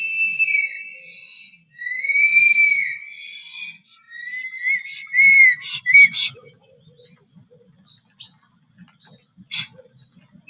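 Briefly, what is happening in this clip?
Male black stork singing at the nest.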